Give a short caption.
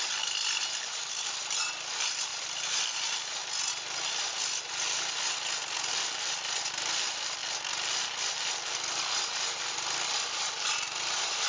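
Edger converted to a stump grinder, its Briggs & Stratton 4.5 hp vertical-shaft engine running under load as the 10-inch carbide-tipped blade grinds steadily into a hardwood mulberry stump.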